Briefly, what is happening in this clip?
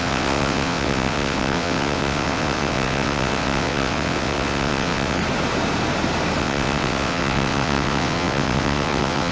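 Loud, steady rush of fast-flowing floodwater.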